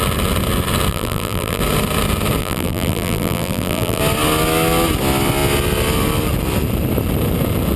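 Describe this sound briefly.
Sport motorcycle at speed on a race track, heard from a camera mounted behind the windscreen: the engine runs hard under a steady rush of wind noise.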